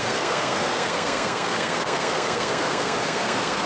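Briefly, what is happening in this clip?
River rapids: whitewater rushing steadily over rocks.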